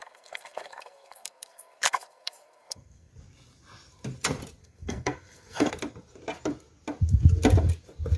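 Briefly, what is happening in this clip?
Hands fitting the parts of an aftermarket cold air intake into a car's engine bay: scattered clicks, knocks and scrapes of plastic and metal.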